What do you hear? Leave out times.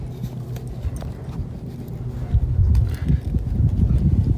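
Scuffs and a few light knocks as a metal spade anchor is handled and set down into a sand trench, over a low wind rumble on the microphone.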